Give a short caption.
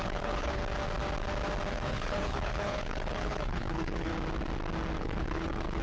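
Tuned big-turbo Audi A5 2.0T cruising on the highway, heard from inside the cabin: a loud, steady rumble of engine, tyre and wind noise.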